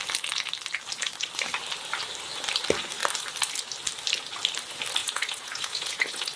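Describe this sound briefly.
Potato-starch-coated chicken pieces (karaage) shallow-frying in hot oil in a frying pan.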